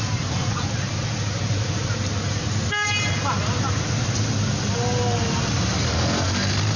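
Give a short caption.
Steady outdoor din of road traffic and people talking, with a vehicle horn tooting briefly.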